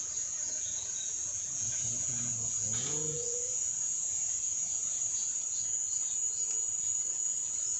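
Steady high-pitched chirring of insects, crickets or cicadas, with faint bird chirps. A short low murmur, rising in pitch at its end, comes about one and a half to three seconds in.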